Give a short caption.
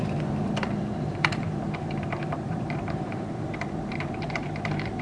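Clattering and knocking as a heavy ARRI film camera is set onto a tripod head.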